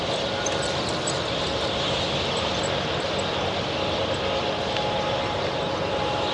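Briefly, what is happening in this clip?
Steady roadside background noise.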